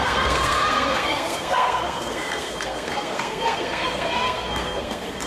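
Busy sports-hall ambience: many voices calling and shouting at once, with a thin steady high-pitched tone coming in about halfway through.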